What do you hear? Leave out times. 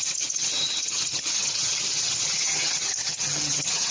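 Tempering spices (mustard seeds, cumin seeds and dried red chillies) sizzling in a spoonful of hot oil in an aluminium kadai: a steady hiss with many small crackles throughout.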